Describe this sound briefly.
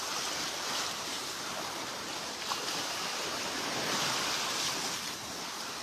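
Small waves breaking and washing up onto a sandy beach.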